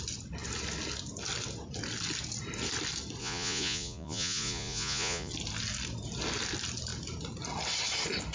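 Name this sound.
eating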